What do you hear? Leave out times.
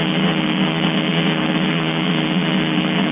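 A steady electrical hum made of several unchanging low tones, with a few faint, short high chirps now and then.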